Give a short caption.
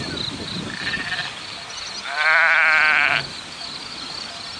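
Sheep bleating in a grazing flock.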